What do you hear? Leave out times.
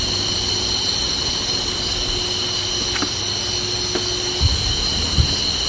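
Crickets calling in a steady, continuous chorus.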